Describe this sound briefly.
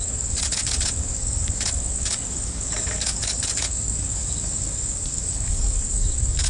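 Insects droning steadily at a high pitch.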